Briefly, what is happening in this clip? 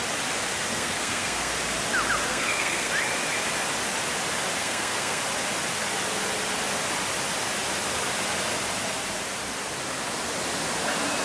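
Steady, even rushing hiss of outdoor ambience.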